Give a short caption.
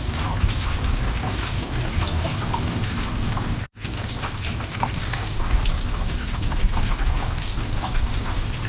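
Kitchen knife dicing a tomato on a wooden cutting board: light, irregular taps of the blade on the board over a low hum.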